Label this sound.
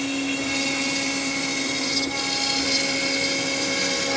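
CNC router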